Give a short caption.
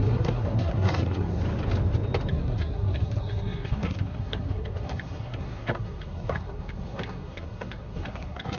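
Motorhome driving along a country road, heard from inside the cab.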